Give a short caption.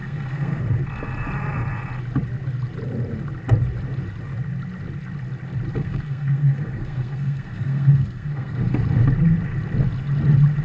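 Steady low rush of wind and water as a Viper 640 sport boat sails heeled over through the chop, swelling and easing with the gusts and waves.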